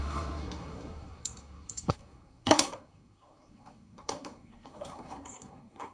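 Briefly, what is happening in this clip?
Metal clinks, knocks and clattering as a new abrasive cutting wheel is handled and fitted onto the spindle of a cut-off saw.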